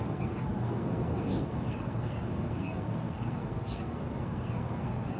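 Moss Heirloom Olympus ceiling fan running with a steady low hum and air noise. Small birds chirp repeatedly over it.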